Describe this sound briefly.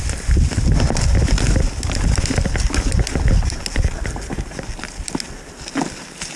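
Mountain bike ridden over a dirt trail: a continuous low rumble with irregular clicks, knocks and rattles from the tyres and bike over rough ground.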